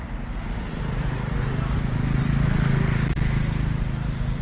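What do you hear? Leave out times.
Road traffic noise.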